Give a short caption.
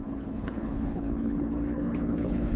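An engine running steadily at an even pitch, slowly growing louder.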